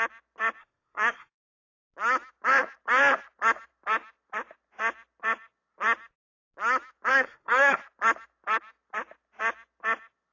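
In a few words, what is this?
duck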